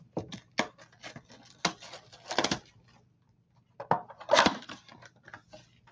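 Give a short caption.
Gloved hands unwrapping and opening a 2020 Panini Mosaic football blaster box: crinkling cellophane and handled cardboard in short rustles and clicks.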